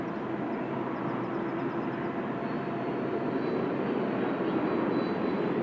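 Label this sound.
freight train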